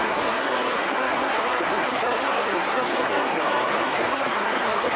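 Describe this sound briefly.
Shallow river running over rocks: a steady rush of water.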